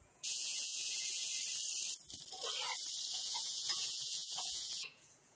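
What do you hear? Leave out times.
Chopped okra sizzling in hot oil in a nonstick frying pan.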